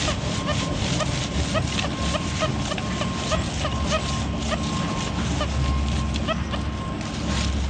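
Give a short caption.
XP Deus metal detector with a high-frequency coil giving a steady tone broken by short gaps, with many short chirps, as the coil is swept over a deep target that is hard to pinpoint. Dry leaf litter rustles and crunches under the coil and boots.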